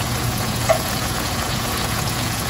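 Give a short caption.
Chicken pieces frying in a nonstick pan as the masala gravy cooks down dry.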